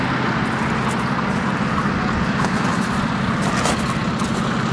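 2018 Kubota L4701 tractor's four-cylinder Kubota diesel engine idling steadily.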